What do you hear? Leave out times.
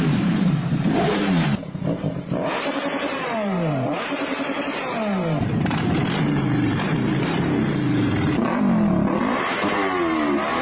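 Sport motorcycle engines revved in turn on the throttle, their pitch sweeping up and falling back again and again: a Kawasaki Z900 inline-four, a Yamaha R3 parallel twin and a Honda CBR150 single.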